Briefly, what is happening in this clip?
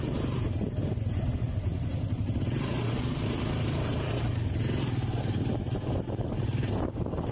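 Motorcycle engine of a motorcycle-and-sidecar tricycle running while riding along, a steady low engine note with road and wind noise over it.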